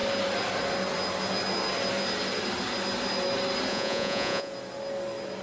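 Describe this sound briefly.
Dyson DC04 upright vacuum cleaner running over a carpet rug.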